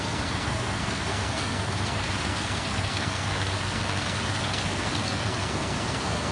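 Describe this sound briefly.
Coffee wet mill at work: water rushing through the washing channels and a coffee pulping machine running, a loud steady noise with a low hum underneath.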